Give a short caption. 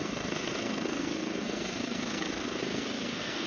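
Twin-turbine light helicopter running close by: steady rotor and engine noise with a thin high whine above it.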